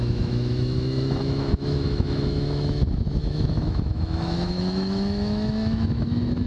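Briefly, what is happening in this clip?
2003 Kawasaki ZX-6R's inline-four running through a full Hindle titanium exhaust, heard from the rider's position with heavy wind rush over the microphone.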